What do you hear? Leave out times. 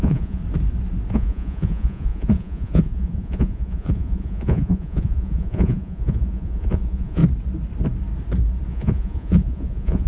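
Ford EcoSport driving on a wet road in the rain: a steady low rumble of road and engine noise.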